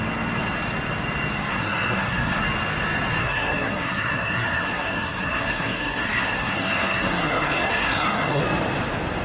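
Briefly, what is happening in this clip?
Airbus A320's CFM56-5B jet engines at takeoff power. A high fan whine slowly falls in pitch during the takeoff roll.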